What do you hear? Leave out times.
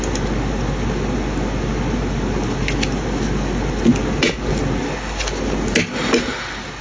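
A deck of cards being shuffled by hand.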